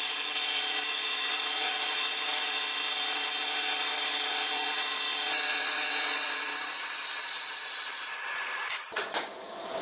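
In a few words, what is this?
TIG welder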